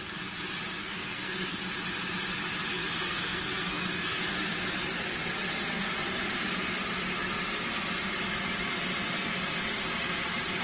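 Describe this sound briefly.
Steam locomotive standing at a platform with a steady, loud hiss of escaping steam.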